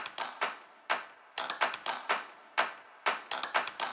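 A series of sharp percussive strikes in an uneven rhythm, about four to five a second and often bunched in quick clusters, each dying away quickly.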